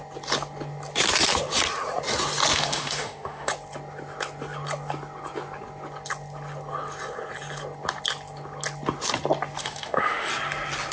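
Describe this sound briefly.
Close-up chewing of fried fish and chips: soft crunches and wet mouth sounds.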